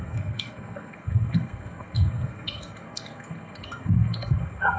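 Close-up eating sounds: soft, irregular chewing and mouth noises from eating chatpate, with scattered sharp clicks.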